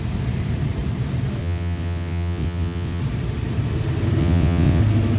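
Car engine running with a low rumble; a steady low engine note grows louder about three and a half seconds in and drops away near the end.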